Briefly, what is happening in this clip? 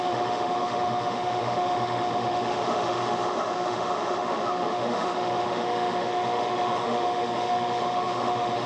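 Metal lathe running steadily, its motor and gear drive giving a constant whine, while a carbide cutter on a hand-swung cone-cutting attachment takes light cuts in the spinning aluminium round stock.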